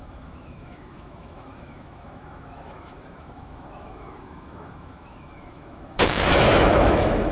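A single gunshot about five and a half seconds in: a sharp crack followed by a long tail that fades away over about two seconds.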